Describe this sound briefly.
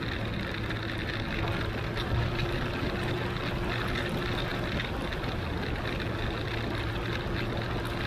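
Benelli Huanglong 600 motorcycle's inline-four engine running at steady revs while riding, over a steady rush of wind and road noise.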